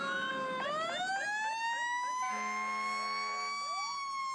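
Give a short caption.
Fire engine sirens and air horns: a siren winds up to a high howl and slowly falls away.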